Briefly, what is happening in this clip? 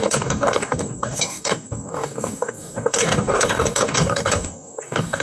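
Pickup propeller shaft (long shaft) handled and rocked at its coupling bearing, giving irregular bursts of metallic clunks and rattles. The coupling bearing is destroyed, which lets the shaft clunk at every gear change.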